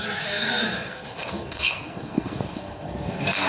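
A wooden spatula and utensils clicking and knocking against a nonstick pan of milk, with a soft hiss in the first second and the loudest knock near the end.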